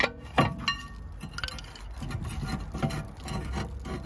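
Metal clanks and knocks as a stuck rear brake disc is worked loose and pulled off its hub. Three sharp clanks come in the first second, some ringing briefly, then rubbing and knocking as the disc shifts.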